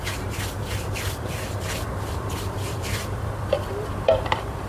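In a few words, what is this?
rubbing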